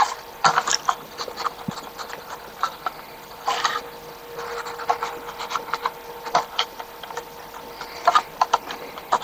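Light, scattered clicks and taps of small laser-cut plywood parts being handled and set down on a cutting mat.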